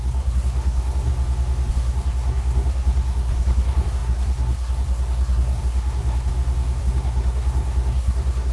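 Steady low electrical hum with a fast, even pulse. Near the end a short low vocal sound falls in pitch.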